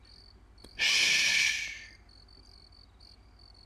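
Crickets chirping in a faint, regular pulse, with a loud breathy hiss from a voice, like a hush or exhale, starting abruptly about a second in and fading out within a second.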